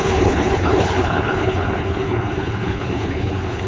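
Boeing KC-135R Stratotanker's four CFM56 (F108) turbofan engines running at low power while it taxis: a steady rumble with a hum. The high hiss drops away about a second in.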